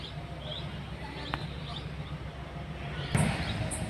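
Low, steady rumble of a dump truck's diesel engine running, with small birds chirping over it and one sudden loud knock a little past three seconds in.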